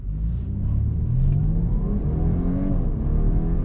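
Audi A5 Sportback's turbocharged four-cylinder engine accelerating hard from a pull-out, heard from inside the cabin. Its pitch climbs and falls back twice as the gearbox shifts up.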